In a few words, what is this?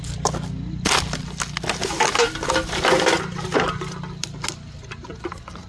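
crunching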